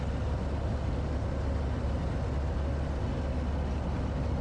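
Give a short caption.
Massey Ferguson 86 combine harvester running steadily under load while harvesting: a loud, even engine drone with the noise of the cutting header and threshing machinery, heard close up from the cab.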